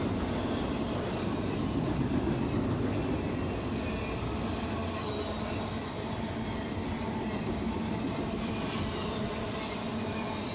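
Double-stack intermodal freight train's well cars rolling past: a steady, loud rumble and clatter of steel wheels on rail, with faint high-pitched wheel squeal.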